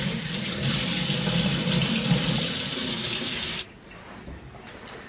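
Kitchen tap water running onto a foam vacuum filter being rinsed by hand over a stainless steel sink. The water sound cuts off suddenly about three and a half seconds in.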